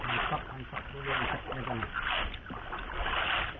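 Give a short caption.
A hand-thrown cast net.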